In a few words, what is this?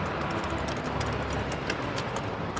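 ratchet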